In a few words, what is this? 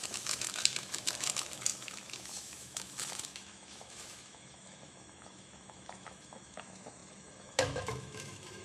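plastic packet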